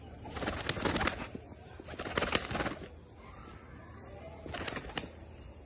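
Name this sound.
pigeon wings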